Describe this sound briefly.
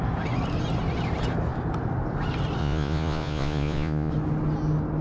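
Steady low engine hum.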